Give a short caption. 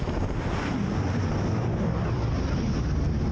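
Steady rushing roar of a ship-launched Vulkan anti-ship missile firing, with heavy rumble and wind buffeting the microphone on deck.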